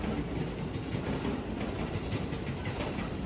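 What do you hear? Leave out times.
Electric train running on the station tracks.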